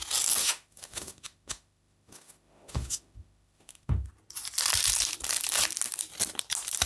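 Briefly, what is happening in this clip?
Dry, papery skins of yellow onions being peeled and torn off by hand and with a knife, close to the microphone: irregular crackling tears with short pauses between them.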